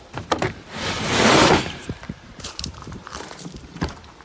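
Roller shutter on a fire engine's equipment locker being pulled down and shut: a rattling rush that builds to its loudest a little before one and a half seconds in, with a few clicks and knocks from the shutter.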